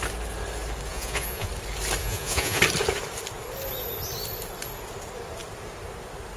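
Mountain bike riding over a dirt forest trail: a run of clicks and rattles from the tyres, chain and frame over roots and stones, loudest about two to three seconds in, then fading.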